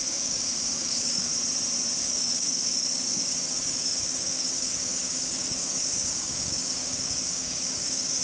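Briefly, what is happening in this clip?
Steady, high-pitched chorus of insects shrilling without a break, over the constant splash of water spilling down a small step in an irrigation channel.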